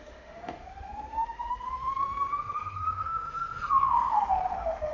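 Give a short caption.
Emergency vehicle siren wailing, its pitch sliding slowly down, up and down again.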